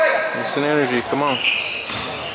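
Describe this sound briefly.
A basketball dribbling, and sneakers squeaking on a hardwood gym floor during play, with shouting voices ringing in a large gym.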